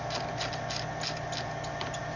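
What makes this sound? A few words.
ratchet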